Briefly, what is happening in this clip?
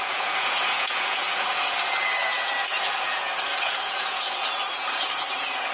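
Metro train running along the track, heard from the driver's cab, with many sharp clicks and squeals over a steady running noise.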